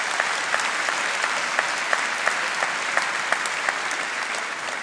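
Audience applauding, with one nearby pair of hands standing out at a steady beat of about three claps a second. The applause begins to fade near the end.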